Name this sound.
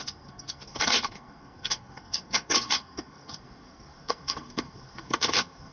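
hardware handling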